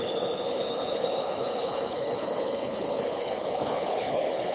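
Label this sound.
jet turbine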